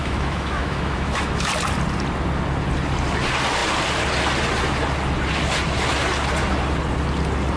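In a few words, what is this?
waves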